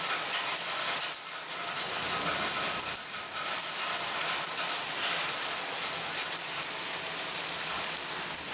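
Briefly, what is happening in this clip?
Heavy rain falling steadily in a thunderstorm, a dense even hiss of drops on surfaces.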